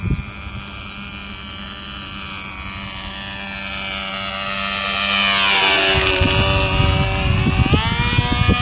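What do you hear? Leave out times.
Cox .049 Tee Dee two-stroke glow engine buzzing at full throttle on a model airplane in flight.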